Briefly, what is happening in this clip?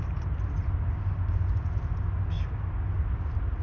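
Steady low outdoor rumble, with faint clicks scattered through it.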